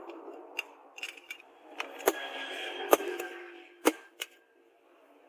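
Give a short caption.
Metal hammer blows on a red-hot steel trowel blank lying on a steel post anvil: about a dozen sharp, ringing strikes, irregularly spaced.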